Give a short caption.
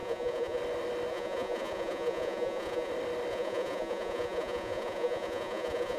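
Search and rescue helicopter's turbine and rotors heard from a litter slung below it: a loud, unbroken drone with steady high whining tones over a rushing hiss.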